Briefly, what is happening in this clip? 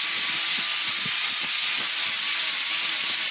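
Angle grinder with a cutting disc running and cutting into a metal knife-handle blank clamped in a bench vise, steady with a few brief dips as the disc comes off the work.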